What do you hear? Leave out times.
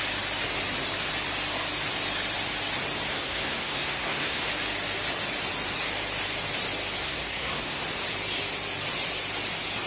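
Bottle conveyor and rotary filling-and-capping machine running.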